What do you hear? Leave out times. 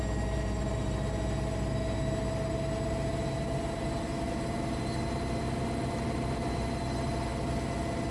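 Steady machine hum with one clear whining tone and a low rumble beneath it.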